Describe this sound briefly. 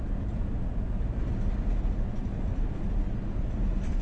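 Steady low road and engine rumble of a moving car heard inside its cabin, with a few faint clicks here and there.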